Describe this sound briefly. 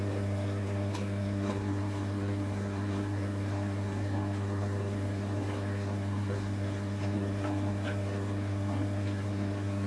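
Aquarium air pump humming steadily with a low buzz, driving sponge filters, with faint irregular ticks of bubbles.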